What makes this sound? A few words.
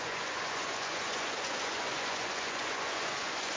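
rain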